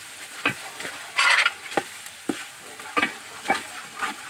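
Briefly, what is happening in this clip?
Wooden spatula stirring tomatoes into spiced oil in a large aluminium pot: irregular knocks and scrapes against the pot's side and bottom.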